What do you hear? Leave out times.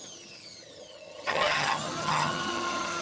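Electric drill running with its bit in the steel chassis rail, drilling out a marked spot to free the factory right-side engine mount bracket.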